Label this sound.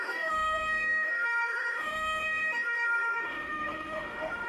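siren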